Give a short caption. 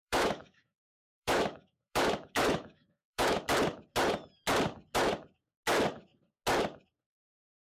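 About fourteen single rifle shots from two AR-15-style carbines taking turns at a steel dueling tree.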